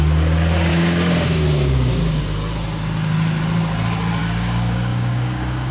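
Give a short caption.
Road traffic.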